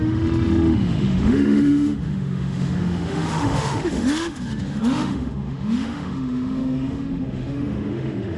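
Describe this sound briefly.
Off-road race trucks and Class 1 buggies running hard, engine pitch rising and falling again and again as they accelerate and ease off.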